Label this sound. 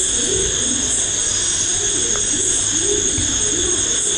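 dove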